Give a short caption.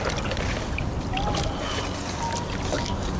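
Wind on the microphone and sea water lapping around a kayak, with scattered small clicks as fishing tackle (clips, swivels and hooks on a trace) is handled.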